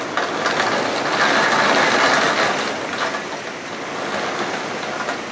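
Heavy rain pouring steadily, swelling louder for a couple of seconds near the middle and then easing back.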